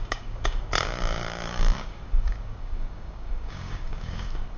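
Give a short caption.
Paintball markers firing in rapid strings of sharp pops, volley after volley with pauses between, some shots loud and close and others fainter.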